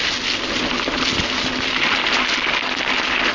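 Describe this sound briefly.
Mountain bike tyres rolling over a trail thickly covered in dry fallen leaves: a steady, dense crackling rustle with scattered small clicks.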